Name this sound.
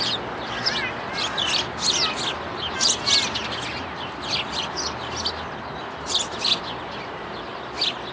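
sparrow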